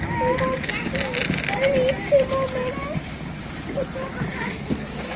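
Voices of people and children in the distance, short calls and snatches of chatter with no clear words.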